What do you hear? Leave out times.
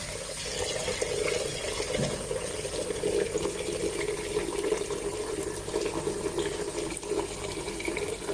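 Kitchen tap running a steady stream into a pot of chopped spinach in a stainless-steel sink, filling it to soak the cut leaves and loosen grit.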